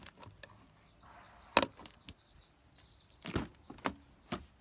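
A run of sharp knocks and clicks: a few light clicks at first, a loud knock about two seconds in, then three more knocks close together near the end.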